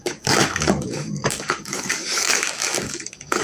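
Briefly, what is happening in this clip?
Cardboard box wrapped in packing tape and plastic film being cut and torn open with a box cutter: irregular crinkling of the tape and film, with cardboard tearing and crackling in bursts and short pauses between.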